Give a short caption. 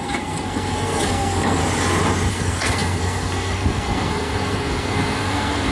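Excavator's diesel engine running steadily as it works a lifting magnet over scrap metal, with a few short metallic knocks from the scrap.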